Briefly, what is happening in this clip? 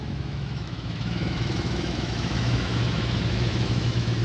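Diesel tractor engine running steadily under heavy load while pulling trolleys loaded with sugarcane.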